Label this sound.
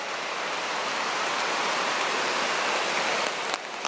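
waterfall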